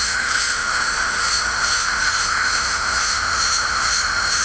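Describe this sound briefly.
Surgical implant motor driving a 20:1 contra-angle handpiece and a pilot drill into the upper jaw bone.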